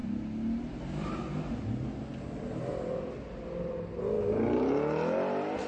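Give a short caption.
Audi RS6 Avant's V8 exhaust accelerating past, rising in pitch in two pulls.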